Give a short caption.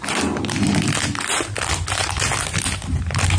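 Scissors cutting open a clear plastic bag, with the plastic and the foil sachets inside crinkling and crackling as they are handled.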